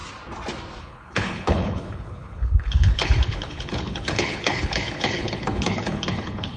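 One-handed trigger bar clamp being squeezed tight on a wooden truss: a quick run of ratcheting clicks, about four or five a second, with a single knock shortly before the clicking begins.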